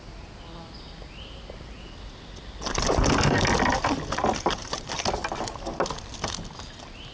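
A freshly caught snakehead thrashing against the kayak hull and in the water. It starts about two and a half seconds in as a rapid clatter of knocks and splashes, loudest at first, then tails off over about four seconds.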